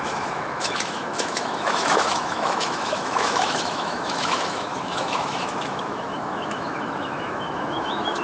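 Chest-wader boots splashing through shallow lake water, a run of sloshes and splashes over a few seconds, loudest about two seconds in, then quieter. Small birds chirp faintly in the background.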